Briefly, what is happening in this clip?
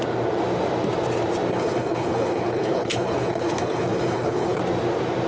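Steady machine hum of room noise, with faint scattered ticks and paper rustles as fingers press a strip of washi tape and stickers onto planner pages.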